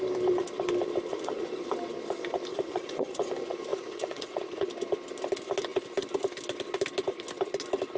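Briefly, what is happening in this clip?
Hands kneading soft bread dough on a floured countertop: a quick, irregular run of soft pats and small clicks as the dough is pressed and folded against the counter.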